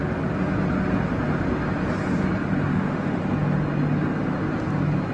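Steady low hum of running machinery, even throughout with no change in speed.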